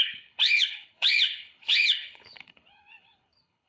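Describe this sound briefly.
Indian ringneck parakeet calling with sharp, high squawks.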